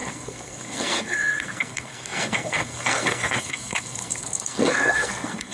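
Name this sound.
canoe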